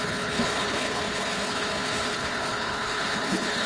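LG direct-drive washing machine motor's outer magnet rotor spinning freely on a newly fitted 22 mm shielded ball bearing after a hand spin, coasting with a steady whir; it is a free-spin test of the bearing.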